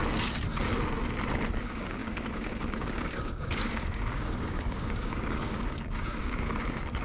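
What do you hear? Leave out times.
Wind rumbling over a helmet chin-mounted camera's microphone on a fast mountain-bike downhill run, mixed with the bike's tyre and rattle noise over rough trail. The noise is steady and loud, with a few brief dips and scattered knocks.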